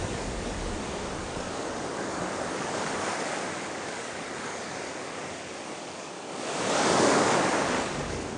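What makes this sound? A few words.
water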